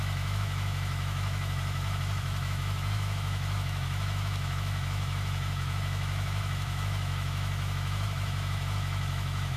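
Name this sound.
motorcycle engine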